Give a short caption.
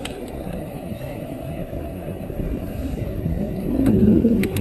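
Low, shifting rumble of wind and sea around a small boat at sea.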